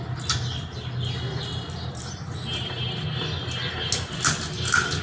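Fingers mixing rice and fish curry on a steel plate, with wet squelching and a few sharp clicks, the loudest about four and a half seconds in.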